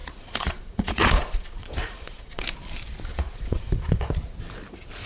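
Large cardboard shipping box being opened by hand: packing tape tearing along the seam and cardboard flaps crackling and knocking as they are folded back. The loudest sound is a sharp crackling tear about a second in, followed by several knocks and rustles of cardboard.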